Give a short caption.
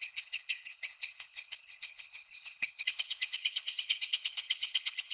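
Lovebird ngekek: a long, unbroken chatter of rapid, high, harsh notes with no pause, the continuous 'konslet' style prized by keepers.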